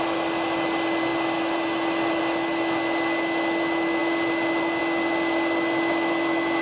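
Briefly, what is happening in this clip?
Vacuum cleaner running through a Miele Electro Comfort power nozzle, a steady motor sound with a high whine.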